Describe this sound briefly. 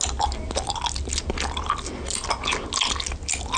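A person chewing bubblegum.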